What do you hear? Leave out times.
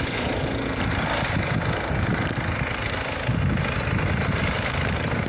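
Engine of a Pomor motorised towing dog (tracked snow tug) running as it crawls through deep wet snow.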